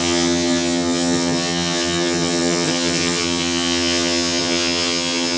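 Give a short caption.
Quadcopter drone's electric motors and propellers spinning up for takeoff.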